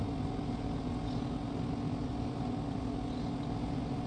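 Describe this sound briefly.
A steady machine hum with an even background noise that does not change, with a few faint ticks over it.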